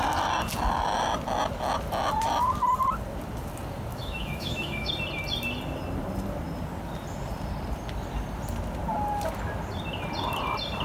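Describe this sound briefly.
Domestic hen clucking in short repeated notes, with brief runs of high bird chirps.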